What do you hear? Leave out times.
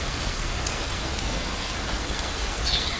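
Steady rain falling, an even hiss.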